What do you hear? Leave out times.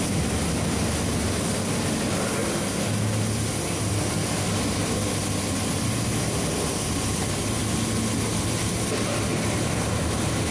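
Injection moulding machine running through its cycle: a loud, steady machine hum and hiss.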